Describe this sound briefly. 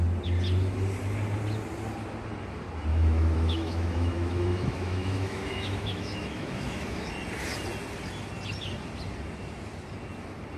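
Many birds giving short, scattered chirps over steady background traffic noise.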